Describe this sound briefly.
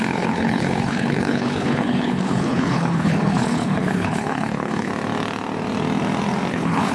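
Racing go-karts running laps on a dirt oval: a steady engine drone that swells and fades as the karts go round.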